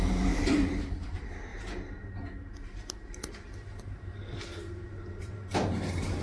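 Otis Gen2 elevator doors sliding open with a mechanical whirr, settling about a second in. A quieter stretch with a few light clicks follows over a steady low hum. A louder noise comes in near the end.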